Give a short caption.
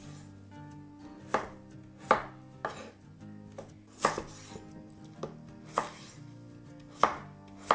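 Kitchen knife cutting raw peeled potatoes into chunks on a wooden cutting board.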